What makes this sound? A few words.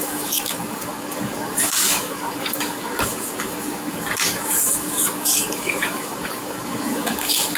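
clicks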